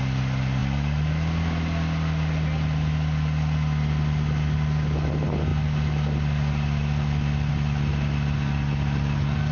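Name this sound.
truck engine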